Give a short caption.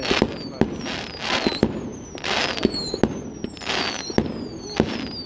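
Fireworks display.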